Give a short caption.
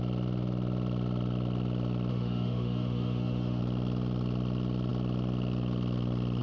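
Tractor engine running steadily while pulling a bush hog mower.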